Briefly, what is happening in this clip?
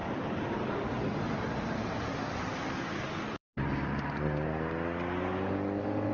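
Vehicle driving noise on a road: a steady rush of wind and road noise grows louder.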